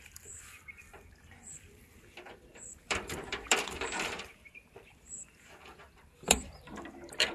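Handling of a freshly caught fish and its hook on a boat floor: scattered clicks and knocks, a rustling, scraping stretch around the middle and a sharp knock near the end. A faint high chirp repeats about once a second.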